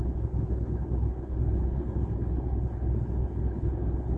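Car engine idling, heard from inside the cabin as a steady low rumble.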